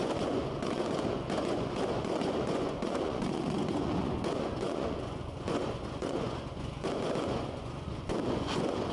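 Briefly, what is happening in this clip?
Fireworks display going off in a loud, continuous barrage.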